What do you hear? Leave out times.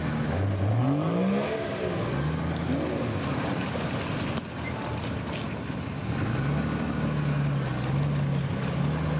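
Off-road 4x4 SUV engines labouring through deep mud, their revs rising and falling with the throttle.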